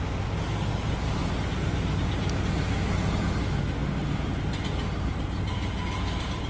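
CSX diesel locomotive engine running with a steady low drone as the coal train comes slowly toward the microphone.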